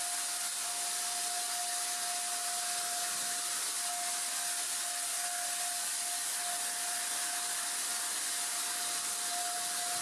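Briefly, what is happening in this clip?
Electric paint sprayer running steadily while spraying: a strong airy hiss of air and atomised paint over a steady mid-pitched motor whine that wavers briefly a few times.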